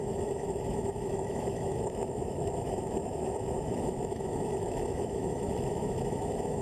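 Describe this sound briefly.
Steady, muffled rush of wind and road noise on a camera mounted on a road bike's handlebars during a fast descent, with a constant low drone running under it.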